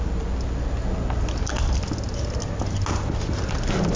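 Small plastic clicks and creaks from a Sony Ericsson T700 phone's front cover being pried off its clips, with a couple of sharper clicks about two and three seconds in.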